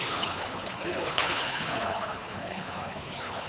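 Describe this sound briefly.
Badminton rackets striking a shuttlecock in a rally.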